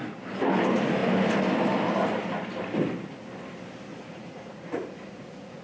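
A vertical sliding chalkboard panel rumbles along its track for about two seconds, starting with a knock. Lighter knocks follow twice.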